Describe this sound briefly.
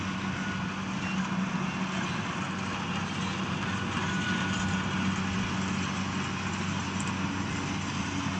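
Kubota rice combine harvester's diesel engine running steadily under load as it harvests, a constant even drone.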